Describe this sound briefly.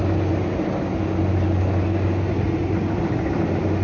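Kubota crawler combine harvester running under load while cutting rice: its engine and threshing machinery give a loud, steady low drone whose hum swells and dips a few times.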